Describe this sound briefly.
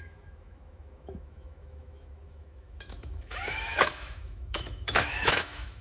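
Cordless drill/driver running in short bursts, its motor pitch rising quickly each time, as it drives in the valve cover screws after the gasket maker has been applied.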